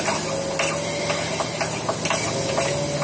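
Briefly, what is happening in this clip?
Small stepper motors of a filament spool winder running with a low hum and irregular light ticks while their speed is turned up from about a quarter to full.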